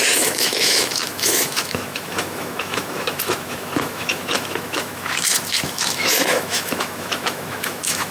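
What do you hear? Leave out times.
Close-miked eating: crisp crunching bites and chewing of spicy seafood papaya salad with raw vegetables.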